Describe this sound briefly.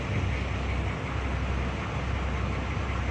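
Steady engine noise of a small river car ferry under way as it comes in to the landing.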